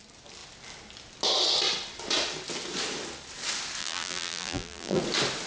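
Plastic wrapping crinkling and rustling as plastic-bagged lamp parts are handled and lifted out of a cardboard box, starting about one and a half seconds in, with a few sharp knocks of parts against the box and floor.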